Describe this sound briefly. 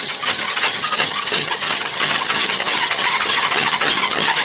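RIDGID closet auger cranked in a plugged toilet bowl: the steel cable rattles and clicks against the tube and porcelain, with water sloshing.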